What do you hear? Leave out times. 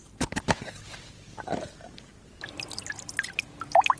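Water dripping off a rock face into a half coconut shell.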